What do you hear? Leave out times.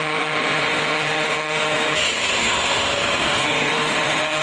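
Power tiller-driven chipper running steadily with a constant machine hum.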